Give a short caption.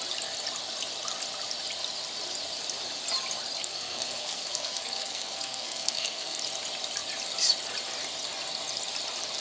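Aquarium water trickling and splashing steadily at its churned surface.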